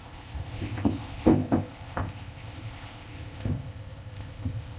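Chicken mince masala sizzling in a non-stick wok while a metal spoon stirs it, the spoon scraping and knocking against the pan several times.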